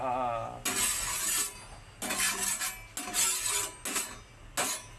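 Metal utensil scraping and clinking on a hot metal cooking plate in a string of short strokes, about six of them, each with a faint metallic ring.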